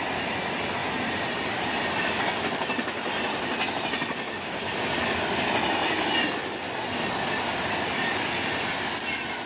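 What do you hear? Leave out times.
Indian Railways express trains passing at speed, the coaches' wheels clattering over the rail joints.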